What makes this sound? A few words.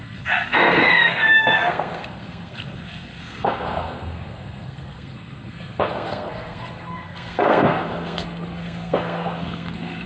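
rooster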